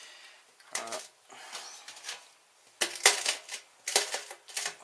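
Old glass bottles clinking as they are knocked against and set down in a stainless steel sink: several sharp clinks, the loudest about three seconds in.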